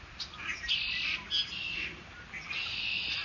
Bird Calls on Old Sib
Bird calls I recorded while strolling on a suburban road in late spring. Various types of birds with some rushing water, wind, cars, and movement noise in the background.
Recorded using Voice Memos on an iPhone 12 Pro.